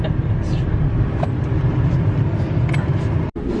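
Steady low road and engine rumble inside a moving pickup's cab. It cuts off suddenly about three and a half seconds in.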